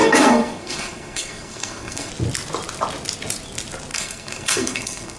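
Dishes and cutlery clinking and knocking irregularly on a kitchen counter as food is plated, with sharper clinks about half a second and four and a half seconds in.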